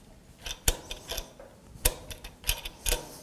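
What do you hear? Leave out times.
Irregular clicks and light knocks from the Rifton Dynamic Pacer's chest prompt fitting as it is seated in the groove of the frame clamp and its height is adjusted with the push button.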